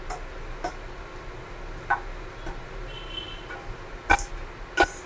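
Wooden spatula knocking and scraping against a pan rim and a steel mixer-grinder jar while cooked tomato-onion mixture is scraped into the jar. It makes a string of scattered light taps and clicks, the sharpest a little after four and five seconds in.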